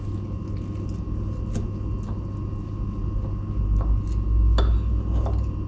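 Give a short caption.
A steel knife and fork cutting an omelette on a ceramic plate.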